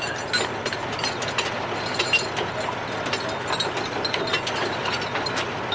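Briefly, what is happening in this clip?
A heavy-duty wrecker's diesel engine runs steadily.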